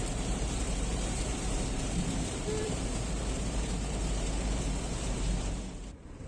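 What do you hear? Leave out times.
Heavy rain hitting a moving car's roof and windscreen together with tyre and road noise, heard from inside the cabin.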